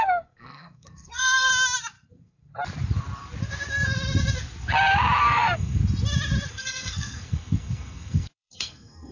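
Boer goat kid bleating about five times in short, quavering calls, the first two loud and the later ones fainter over a low rumble.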